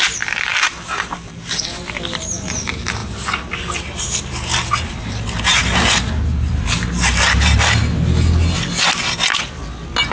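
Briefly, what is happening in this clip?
Tough skin of leather jacket fish being torn off by hand: a string of sharp, irregular crackles and ripping clicks.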